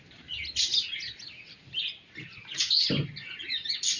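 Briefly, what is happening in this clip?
A chorus of small birds chirping and twittering throughout.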